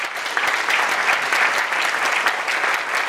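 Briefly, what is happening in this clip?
Audience applauding: many hands clapping together, starting at once and holding steady.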